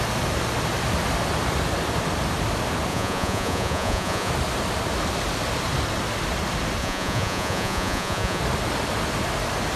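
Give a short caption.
Steady rushing hiss of rain and floodwater on a flooded street, with cars driving through the standing water.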